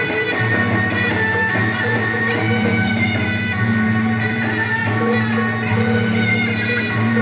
大仁街, Tamsui District, New Taipei City - Traditional festival parade
Traditional festival parade
Zoom H2n MS+XY